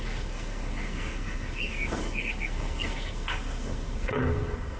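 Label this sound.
clock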